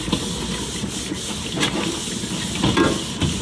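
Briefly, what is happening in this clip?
Tap water running and splashing into a rusting steel wok in a stainless steel sink while it is scrubbed with a sponge. A few sharp metal clunks stand out.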